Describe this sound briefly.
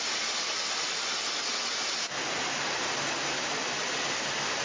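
Bottling-line machinery running: a steady hissing machine noise with no distinct beats.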